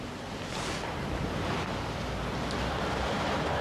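Steady hiss of microphone and room noise, slowly growing louder, with a couple of faint clicks.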